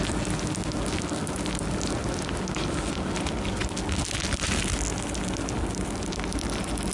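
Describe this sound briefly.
Melted raclette cheese crackling and sizzling in irregular bursts on a hot half wheel, over a faint steady hum.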